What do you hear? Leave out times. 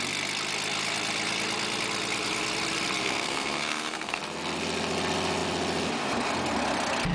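Hudson Hornet's straight-six engine idling.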